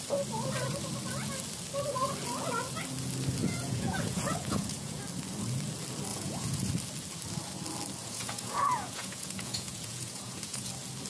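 Pork belly sizzling in a cast-iron pan over a charcoal kettle grill, a steady crackling hiss that sounds like rain. A few light clicks come from metal tongs as the pieces are turned.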